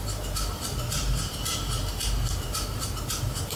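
Shaker loop in a Logic Pro X session playing back faintly: short, crisp, high-pitched ticks in a steady rhythm.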